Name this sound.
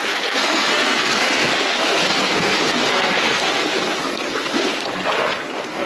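sea waves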